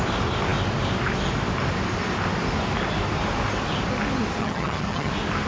廣福公園, Tucheng Dist., New Taipei City - in the Park
in the Park, Traffic Sound, Birds singing
Zoom H4n +Rode NT4